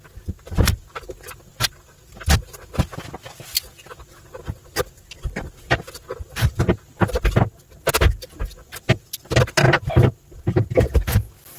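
Crimper-style wire cutters snipping through the power wires of a laser cabinet's LED strip, with irregular clicks and knocks from the tool and the wires being handled. The clicks come thicker and louder toward the end.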